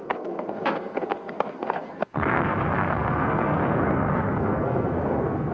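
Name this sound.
explosion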